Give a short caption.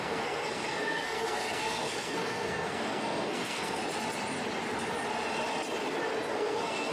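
Intermodal freight cars carrying highway trailers passing close by: a steady loud rumble and clatter of steel wheels on rail, with short high wheel squeals scattered through it.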